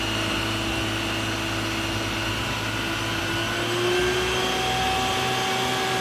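Isuzu water tanker truck's engine running steadily, driving the pump for its roof-mounted water cannon, with the hiss of the water jet. A whine runs through it and climbs a little about three and a half seconds in.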